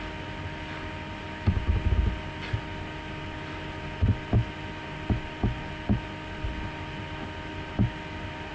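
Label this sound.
hum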